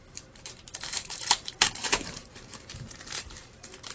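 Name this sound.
card pack wrapper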